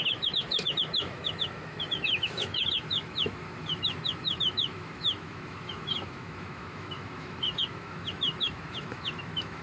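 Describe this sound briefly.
A brood of six-day-old chicks peeping.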